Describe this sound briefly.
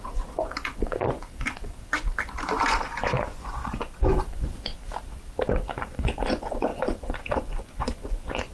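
A person biting into and chewing cinnamon rolls: a steady string of small mouth clicks and smacks with a few sharper crunches.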